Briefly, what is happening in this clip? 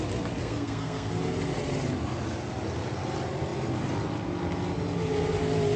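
Several open-wheel dirt-track race car engines racing around the oval.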